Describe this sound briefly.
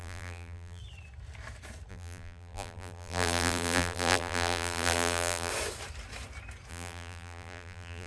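A phone or camera being handled.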